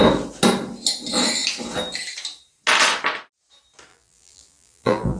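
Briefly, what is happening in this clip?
Chrome motorcycle fork tubes knocking and clattering on a wooden workbench as they are handled. There are three knocks.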